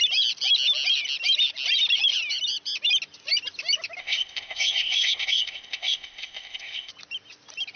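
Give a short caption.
A flock of American avocets calling.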